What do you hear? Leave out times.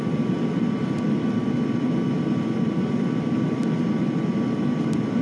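Steady airliner cabin noise on the approach to landing: jet engines and rushing air heard from inside the cabin, with a thin steady whine above it.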